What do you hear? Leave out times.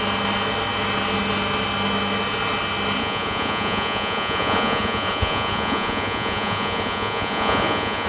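A steady mechanical hum with several constant tones.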